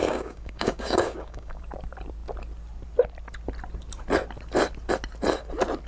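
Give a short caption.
Close-miked eating sounds.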